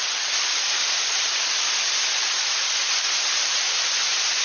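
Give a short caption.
Wind rushing over a helmet camera's microphone during wingsuit freefall.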